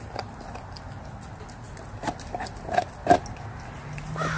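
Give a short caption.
A dog gnawing and crunching a raw beef rib, with scattered sharp cracks.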